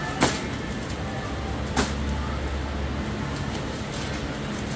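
Steady low machine hum, with two sharp knocks about a second and a half apart.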